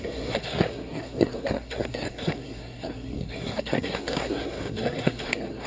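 Irregular muffled knocks, crackles and rustles close to the microphone: a bulldog puppy mouthing and nosing a toy in wet grass.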